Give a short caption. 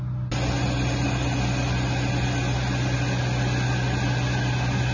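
A low hum.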